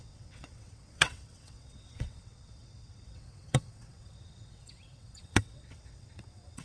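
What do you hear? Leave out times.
Chopping with a blade: about nine sharp, separate blows.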